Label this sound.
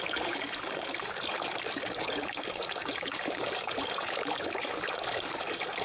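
running water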